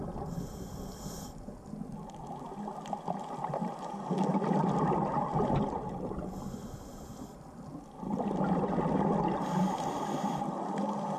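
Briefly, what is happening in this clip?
Scuba diver breathing through a regulator underwater.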